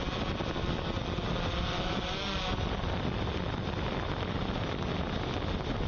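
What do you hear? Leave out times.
Yuneec Typhoon H hexacopter's electric motors and propellers running steadily in flight, with wind noise on its onboard microphone.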